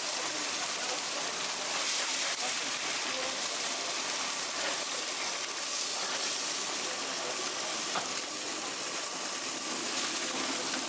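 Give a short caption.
Steady hissing sizzle of fish cooking on a hot grill.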